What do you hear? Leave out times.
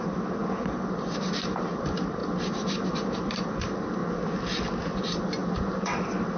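A chef's knife halving small tomatoes held in the hand, the pieces dropping into a wooden mortar: faint scattered clicks and scrapes.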